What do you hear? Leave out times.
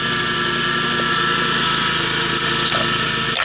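Zero-turn lawn mower engine running steadily.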